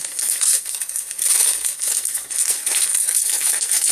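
Thin plastic 6x9 poly mailer crinkling and rustling in irregular bursts as a folded t-shirt is stuffed into it.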